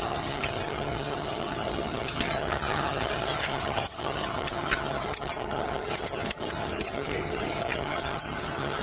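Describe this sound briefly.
Cloth and a bag rustling and scraping against a body-worn camera's microphone, a continuous crackling rustle with small clicks, over a steady low rumble.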